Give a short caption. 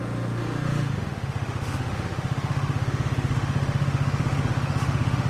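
Motor scooter engine running and growing louder as it comes closer.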